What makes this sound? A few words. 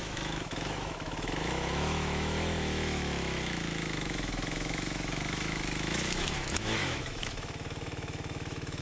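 motorcycle engine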